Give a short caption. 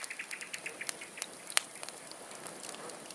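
Wood fire burning in an open steel cone biochar kiln.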